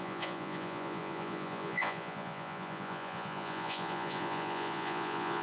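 Steady high-pitched insect call over outdoor hiss, with a few faint clicks and one sharper click about one and a half seconds in.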